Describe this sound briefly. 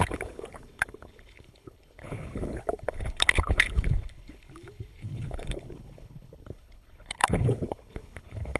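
Muffled water movement heard through an underwater camera housing.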